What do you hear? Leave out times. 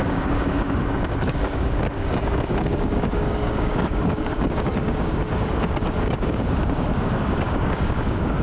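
Steady wind rushing over the microphone while riding a Super Soco TC Max electric motorcycle, with the faint whine of its electric motor.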